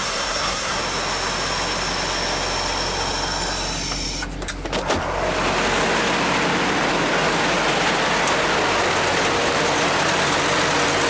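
Semi truck's diesel engine idling steadily under an even hiss. About four and a half seconds in, a few sharp clicks as the cab door is unlatched and opened, after which the hiss is brighter and a little louder.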